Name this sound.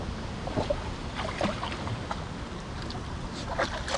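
water splashing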